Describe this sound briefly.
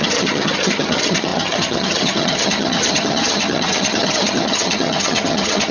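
6 hp Cooper Stover type KC stationary engine running steadily, with a quick, even clatter.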